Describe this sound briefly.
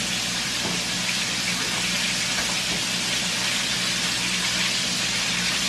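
Steady sizzle of breaded chicken frying in hot oil: an even hiss with a few faint crackles and a low hum beneath.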